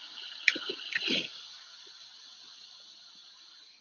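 A few soft clicks and rustles from trading cards being handled, about a second in, then faint room hiss.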